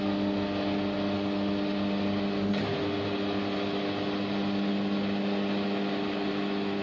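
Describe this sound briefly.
An electric motor starts and runs with a steady hum.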